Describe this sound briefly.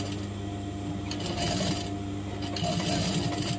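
Sewing machine stitching in five short runs with brief pauses between, over a steady low hum.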